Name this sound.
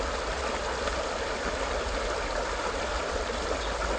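stream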